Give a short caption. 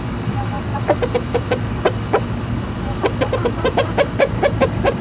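A hen clucking in two quick runs of short clucks.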